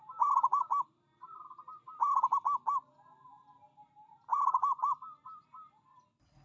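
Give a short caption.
Zebra doves cooing.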